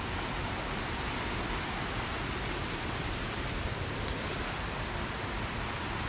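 River rapids rushing: a steady, even sound of white water.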